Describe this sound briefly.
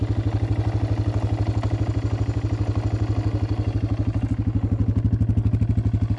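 1991 Yamaha TT600's air-cooled single-cylinder engine idling with a ticking, rattling noise. The noise comes from a loose locking nut on the balance shaft.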